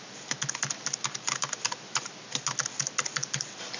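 Typing on a computer keyboard: a quick, uneven run of key clicks starting about half a second in and stopping shortly before the end.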